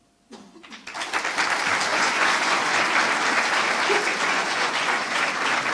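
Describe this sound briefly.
Audience applauding.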